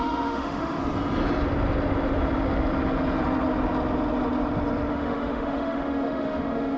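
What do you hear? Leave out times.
Sur-Ron X electric dirt bike being ridden along city streets: steady wind and tyre noise.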